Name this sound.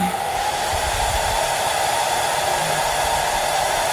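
hot-air blower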